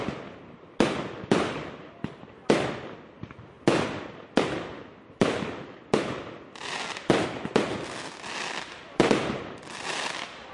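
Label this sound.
fireworks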